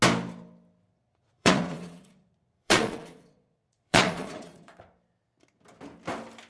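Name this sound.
sledgehammer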